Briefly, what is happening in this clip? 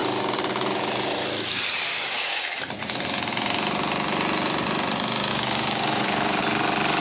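Electric demolition hammer running steadily, its chisel point pounding into reinforced concrete, with several brief letups.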